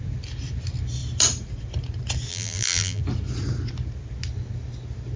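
Chris Reeve Large Sebenza 31 titanium frame-lock folding knife giving two sharp clicks, about a second and a half apart, as the blade is locked up and then released. This is a check for lock stick, and the lock lets go cleanly with no lock stick.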